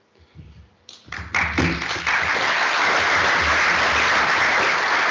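Audience applauding, starting about a second in and quickly filling out into steady, even clapping.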